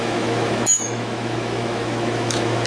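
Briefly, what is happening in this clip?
Steady low machine hum in a workshop, with a few light clicks and taps as small metal motor parts are handled.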